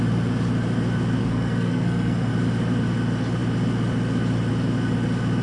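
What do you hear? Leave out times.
A steady low hum with a faint high whine above it, unchanging throughout, like a motor or fan running.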